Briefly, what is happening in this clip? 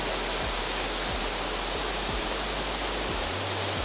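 Waterfall running, a steady even rush of falling water with no breaks.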